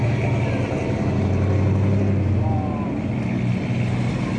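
Pontiac GTO's V8 engine running with a steady low exhaust note as the car drives slowly past and away.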